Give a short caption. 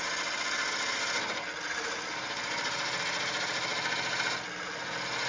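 Wood lathe running with a steady hum while a hand-held turning chisel cuts the spinning pine vase, a continuous scraping hiss of the tool on the wood. The cutting breaks off briefly several times and comes back.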